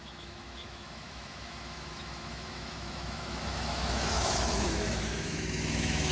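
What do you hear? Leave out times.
Road traffic passing on a highway.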